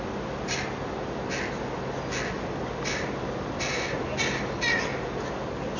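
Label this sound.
crow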